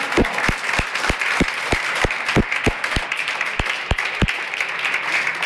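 Audience applauding. A loud, even beat of nearby claps or thumps, about three a second, runs over it and stops about four seconds in.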